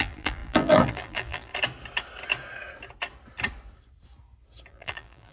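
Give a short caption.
Irregular light clicks and taps of a screwdriver and other hand tools on metal around the truck's floor-mounted shifter and its retainer.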